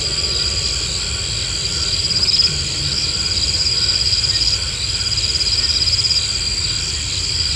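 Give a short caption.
Steady night chorus of insects, several trilling at different high pitches at once, with a few brief louder swells from one of them.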